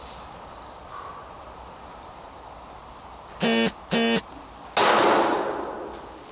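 Two short buzzing beeps about three and a half seconds in, then a single loud weapon strike on a shield that rings and echoes through the big hall, dying away over about two seconds; a faint knock follows near the end.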